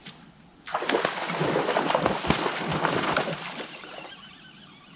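Water splashing hard and irregularly at the surface, as a hooked fish thrashes on the line: it starts suddenly about a second in, keeps going for about three seconds, then fades.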